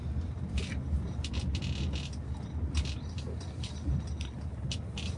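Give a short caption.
Car driving, a steady low engine and road rumble with many small ticks and rattles over it.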